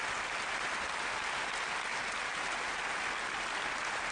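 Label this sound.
applause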